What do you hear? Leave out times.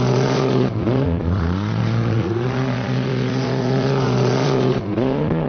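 Off-road race car engine revving hard, its pitch climbing and falling again and again, with abrupt cuts between passes.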